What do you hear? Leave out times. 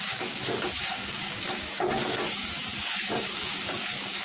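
Khoa (mawa) roasting in a hot nonstick pan.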